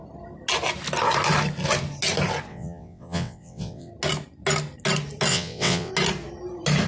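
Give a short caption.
A metal spoon and a perforated metal skimmer scraping and knocking against a metal cooking pot as rice is stirred in water.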